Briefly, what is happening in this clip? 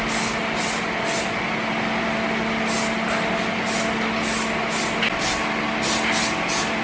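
Paint spraying.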